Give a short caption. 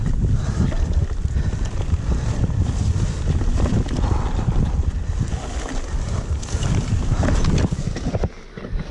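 Mountain bike riding down a rough grassy singletrack: a steady rumble of tyres over uneven ground, with the bike's rattles and knocks and wind on the camera microphone.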